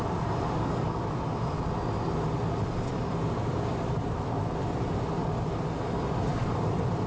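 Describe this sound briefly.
Straight-piped exhausts of lowered old Japanese cars cruising in convoy at steady speed: a continuous low engine drone mixed with road noise.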